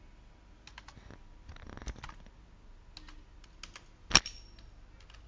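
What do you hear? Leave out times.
Computer keyboard keystrokes: scattered, irregular key presses from copying and pasting lines of code.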